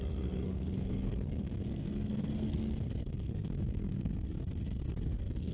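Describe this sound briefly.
A motorcycle engine running at speed, with wind rush on the microphone.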